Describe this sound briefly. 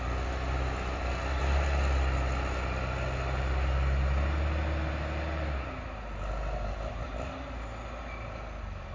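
Heavy diesel engine of a wheel loader working a log fork, rising and falling in strength over and over as the machine takes load lifting logs.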